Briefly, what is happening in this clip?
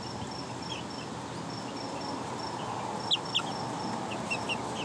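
Young pullets peeping and chirping in short high calls.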